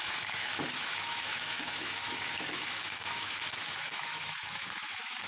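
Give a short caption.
Chopped onions and curry leaves sizzling in hot oil in a nonstick kadai as they are stirred with a spatula.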